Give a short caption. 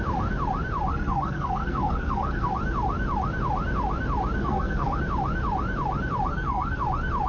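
Emergency response vehicle's siren in yelp mode.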